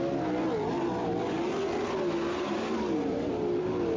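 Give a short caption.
USAC sprint car's 410-cubic-inch V8 engine running laps on a dirt oval, its pitch repeatedly rising and falling as the throttle opens and closes through the turns and straights.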